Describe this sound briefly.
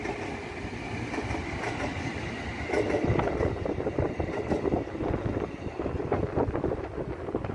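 A passing train, its wheels clattering steadily over the rails.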